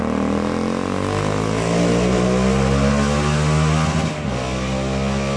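Motorcycle engine accelerating, its pitch rising steadily for about four seconds, then a short break and a lower, quieter steady note.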